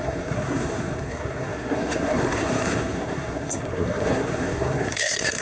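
Small-boat ambience: a Suzuki outboard motor running low and steady under a faint wash of water, with a few light ticks. About five seconds in comes a short, loud rush of hiss.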